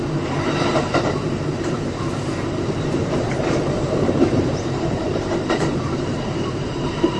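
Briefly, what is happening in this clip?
Kintetsu 3220 series electric train running between stations, heard from inside the car: a steady rumble of wheels on rail.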